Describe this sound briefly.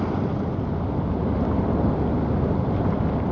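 Steady wind over a choppy sea, with wind buffeting the microphone and waves washing.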